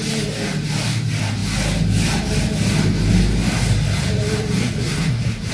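Handheld whiteboard eraser rubbing over a whiteboard in repeated back-and-forth wiping strokes as the board is cleaned.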